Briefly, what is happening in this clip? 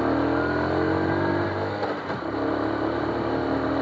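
Motorcycle engine idling at a stop.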